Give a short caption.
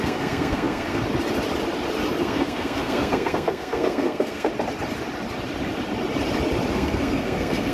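Pakistan Railways Millat Express passenger train running along the track: steady wheel-on-rail running noise with occasional sharp clacks as the wheels cross rail joints.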